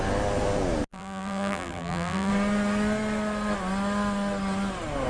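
Chainsaw engine running at high revs, its pitch sagging as the chain bites into a fallen tree and climbing back, with a second brief dip. There is a short break in the sound about a second in.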